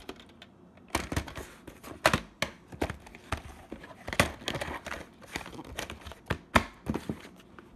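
Hard plastic VHS clamshell case and cassette being handled on a wooden table: a quick run of clicks, knocks and plastic rattles that starts about half a second in and dies away near the end.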